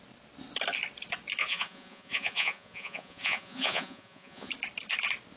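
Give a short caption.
Typing on a computer keyboard: quiet, irregular keystrokes in short runs with brief pauses between them.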